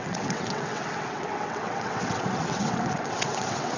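Clothing rubbing and rustling against a handheld camera's microphone as it is carried, a steady scratchy noise with scattered sharp crackles.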